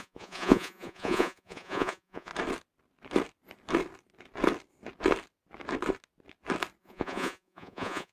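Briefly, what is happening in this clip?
Close-up mouth sounds of peanut M&M's candies being chewed.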